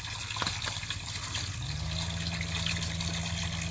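Water trickling into a concrete water tank, over a steady low hum that grows louder about halfway through.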